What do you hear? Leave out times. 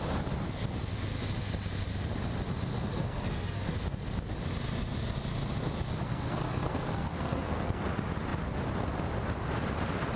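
A motorcycle riding at speed: steady wind rush on the microphone over the low, even drone of the engine.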